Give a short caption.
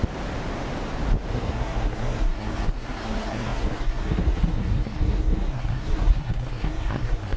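Muddy river in full flood, rushing fast over rocks and debris: a loud, steady noise of churning water.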